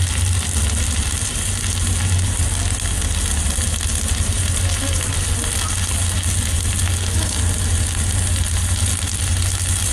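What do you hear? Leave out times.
Food sizzling in a small iron wok as it is stir-fried, with a spatula clicking and scraping against the metal now and then.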